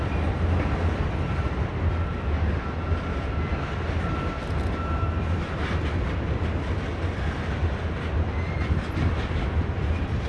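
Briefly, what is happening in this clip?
Freight train cars rolling past at steady speed: a continuous rumble with scattered wheel clicks over the rail joints.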